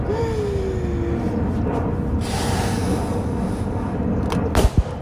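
Breath hissing into a large balloon as it is blown up by mouth, then a sharp pop near the end as the balloon bursts.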